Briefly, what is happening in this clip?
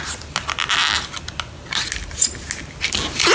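Clear self-adhesive contact film being handled and smoothed down over a paper swatch card: faint, intermittent crinkling, peeling and rubbing of plastic film, with small taps.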